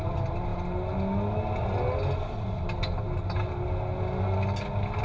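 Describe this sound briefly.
Nissan Silvia S15's swapped Toyota 2JZ straight-six with a T-78 turbo, heard from inside the cabin, revving up and down hard at full throttle while drifting. A few sharp clicks come through at intervals.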